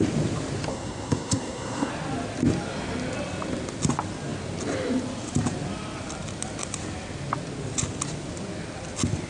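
Irregular small clicks and taps with faint scratching as a pointed tool picks apart a cable's braided copper shield, with a few louder clicks.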